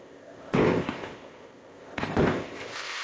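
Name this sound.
fireworks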